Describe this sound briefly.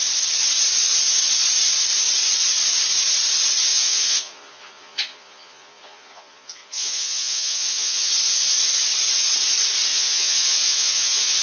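Airbrush spraying paint with a steady hiss that stops and starts as the trigger is pressed and released.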